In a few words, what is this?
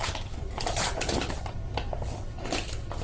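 paper packaging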